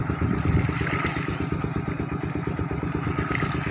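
A small engine running steadily, with a fast, even chugging.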